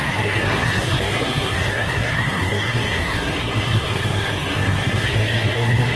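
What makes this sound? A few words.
hair clipper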